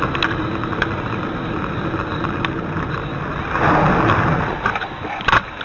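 Steady car engine and road noise as picked up inside a car's cabin, with a few light clicks, a brief louder rush about three and a half seconds in, and a sharp click near the end.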